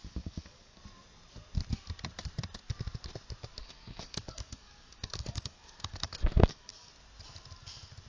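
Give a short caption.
Typing on a computer keyboard: irregular spurts of key clicks.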